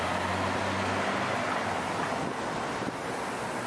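Street traffic: a car's engine hum that fades after about a second, then steady traffic noise.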